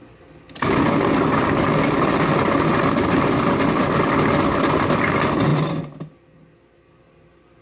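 Breville Sous Chef 16 Peel & Dice food processor running with its peeling blade, chunks of fresh ginger tumbling and clattering in the bowl as their skin is abraded off. It starts about half a second in and cuts out about five and a half seconds in, with a brief low hum as the motor spins down.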